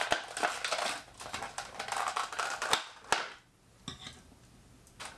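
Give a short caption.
Clear plastic packaging insert of a Funko Pop box crinkling and crackling as it is slid out and the vinyl figure is pulled from it, with a few sharp clicks.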